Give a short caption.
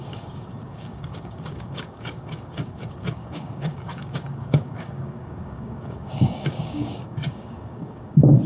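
Small metal clicks and knocks of hand tools and parts on a Graco Fusion PC spray foam gun as its trigger is removed from the handle. The clicks are scattered.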